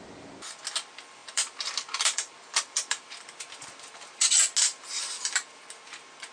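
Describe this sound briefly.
Drinking glasses and a ceramic serving plate clinking and knocking as they are set down and arranged on a countertop and wooden board: irregular clusters of sharp clacks.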